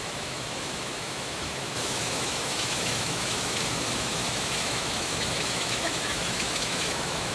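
Heavy rain in a downpour, falling steadily, with water pouring off an overflowing roof edge. About one and a half seconds in it gets louder.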